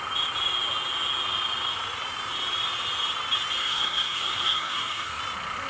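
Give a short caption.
Dense city traffic heard from a slow-moving motorcycle: a steady wash of engine and road noise.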